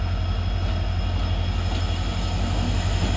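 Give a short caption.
WDP4 diesel locomotive's EMD two-stroke engine approaching at speed with its train, the rumble of engine and wheels growing steadily louder as it draws near.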